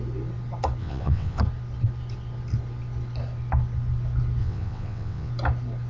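A handful of sharp knocks and bumps, about six over several seconds, from a webcam being handled with fingers against it. A steady low hum runs underneath.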